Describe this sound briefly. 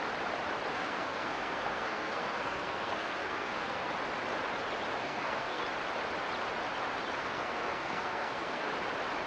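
Mountain creek running: a steady, even rush of water that does not change.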